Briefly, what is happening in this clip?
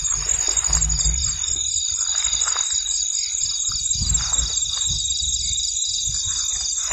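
Night insects calling in a steady high-pitched chorus of several continuous trilling tones.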